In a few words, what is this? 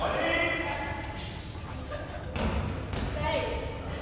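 dodgeball game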